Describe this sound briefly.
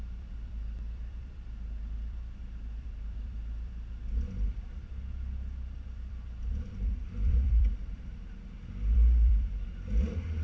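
Turbocharged SR20DET four-cylinder of a Nissan 200SX S14a rumbling at low speed with uneven low thumps.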